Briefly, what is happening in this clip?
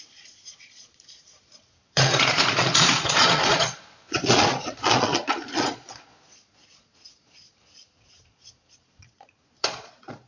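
A stiff brush scrubbing greasy bicycle parts (chain and bearing cups) in a plastic tray, with the metal parts scraping and clinking against each other.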